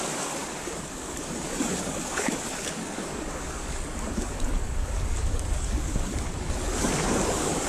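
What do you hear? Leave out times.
Small waves lapping against shore rocks.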